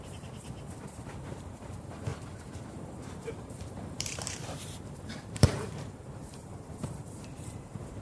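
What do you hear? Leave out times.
A football being kicked during play on artificial turf.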